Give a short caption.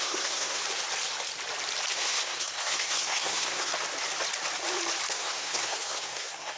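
Children swimming freestyle in a pool: steady splashing of arm strokes and kicking feet, with many small slaps of hands and feet on the water.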